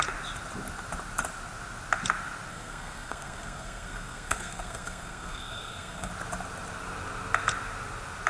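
Computer keyboard typing and mouse clicks: scattered, irregular keystrokes, some single and some in quick little runs, over a steady faint background hum.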